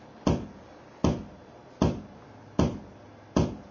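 A sharp knock repeated at an even pace, five times, about every three-quarters of a second, each dying away quickly.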